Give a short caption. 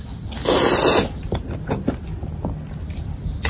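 Close-up eating sounds: chewing and biting on black bean noodles and fried pork, with many small clicks of a fork and spoon against the plate.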